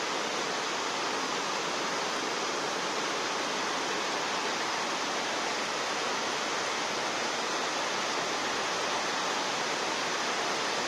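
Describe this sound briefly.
Rain falling steadily on a corrugated sheet roof and the open tracks, an even, unbroken rush.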